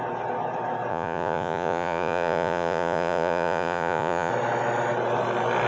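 Belt-driven watchmaker's lathe running steadily with a whir, spinning a clock wheel in a Jacobs chuck while a rag is pressed against the wheel to polish it.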